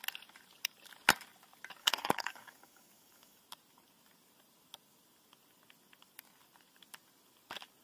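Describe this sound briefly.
Crash down through leafy vegetation: a hard impact.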